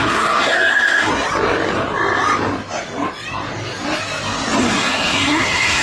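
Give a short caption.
Several young pigs squealing in a pen.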